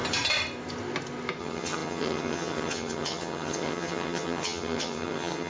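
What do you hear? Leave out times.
Kitchen cooking sounds: a steady hum with scattered, irregular light knocks and clicks of cookware.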